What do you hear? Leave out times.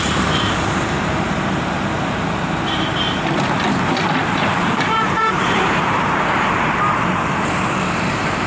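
JCB 3DX backhoe loader's diesel engine running steadily as the backhoe arm swings and digs, with road traffic passing.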